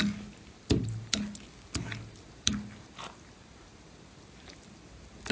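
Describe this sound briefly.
Thick slime being stirred and folded with a spatula in a glass bowl.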